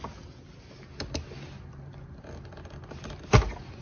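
Light plastic clicks from handling a Ford F-150 side-mirror glass that has just been popped off its housing: a couple of faint clicks about a second in, then one short, sharper click about three and a half seconds in.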